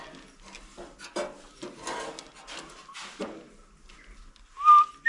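Light knocks and clinks of hand tools and parts being handled while bolting on a part, then a person whistling a short rising note and a higher held note near the end, the loudest sound.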